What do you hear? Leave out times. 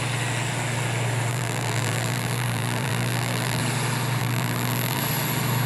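International Harvester farm tractor's diesel engine running hard under full load, pulling a weight-transfer sled, with a thin high whine above the engine note that slowly rises.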